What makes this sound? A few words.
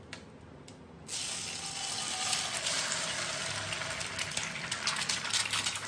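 frying egg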